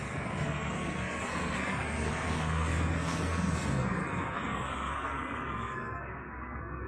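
An engine passing by, rising in loudness to a peak about halfway through, then fading away.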